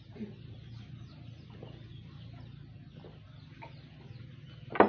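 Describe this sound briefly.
Chickens clucking, with many short high chirps throughout over a low steady hum.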